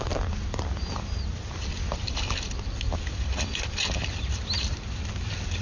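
Small knife cutting young mugwort shoots at ground level, making scattered sharp ticks among the rustle of the leaves being gathered by gloved hands. A few short bird chirps sound faintly, twice near the start and once near the end.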